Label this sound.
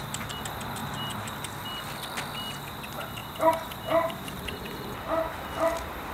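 animal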